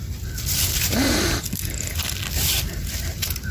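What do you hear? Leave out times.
Dry leaf litter and twigs crackling and rustling as a kitten and another animal move and paw about in the undergrowth.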